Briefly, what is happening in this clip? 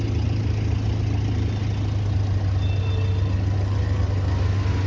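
Auto-rickshaw engine running with a steady low drone, heard from the passenger seat of the open three-wheeler cabin.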